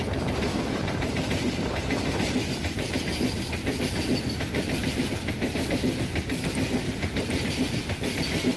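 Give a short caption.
Oil tank wagons of a long goods train rolling past close by, their steel wheels clattering over the rail joints.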